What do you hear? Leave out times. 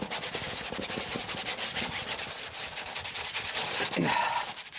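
A bristle brush scrubbing oil paint onto a stretched canvas in fast, vigorous back-and-forth strokes.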